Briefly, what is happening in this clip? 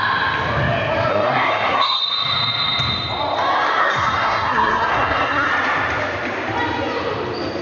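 Basketball bouncing on a wooden gym floor, repeated knocks, with voices calling out, all echoing in a large sports hall.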